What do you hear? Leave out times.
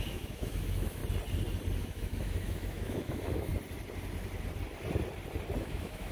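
Wind noise on the microphone: a steady low rumble over a noisy background.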